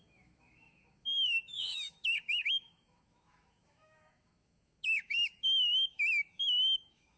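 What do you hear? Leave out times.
Oriental magpie-robin singing loud, clear whistled phrases with quick up-and-down twists in pitch.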